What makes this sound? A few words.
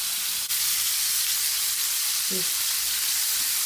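frying fish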